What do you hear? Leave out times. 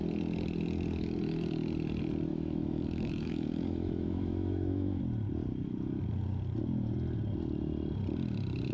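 Small single-cylinder motorcycle engine ridden along a bumpy dirt trail, its pitch rising and falling as the throttle opens and closes, with rattling from the bike over the rough ground.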